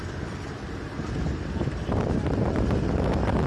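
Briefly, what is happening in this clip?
Wind buffeting the microphone at an open window of a moving bus, over the low rumble of the bus running along the road.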